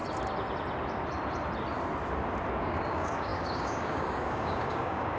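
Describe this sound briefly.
Steady rumble of an approaching SBB Cargo International Siemens Vectron electric locomotive.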